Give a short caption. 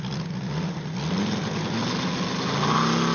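Engine of a large RC scale model Let Z-37 Čmelák agricultural plane running at low throttle as it taxis, its speed rising and falling in short blips.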